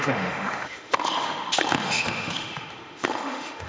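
A tennis point on an indoor hard court. The serve is struck about a second in, followed by several more sharp racket-on-ball strikes, some of them followed by short, high shoe squeaks. Applause fades out in the first second.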